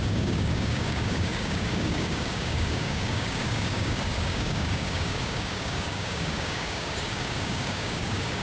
Leavenworth St, Manhattan, KS, USA - binaural front porch thunderstorm
Midnight thunderstorm in Manhattan, KS. Recording starts a little before the front hits with some rolling thunder in the distance and light rain, then louder thunder as the front hits. Thunder peaks just after the 40 minute mark and is followed by heavier rain that slowly fades out as the storm passes. Recorded in spatial audio with a Zoom H2n, edited and mixed to binaural in Reaper using Rode Soundfield.
Riley County, Kansas, United States, 24 June 2022